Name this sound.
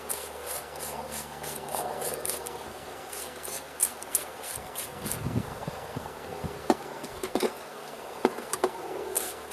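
honeybees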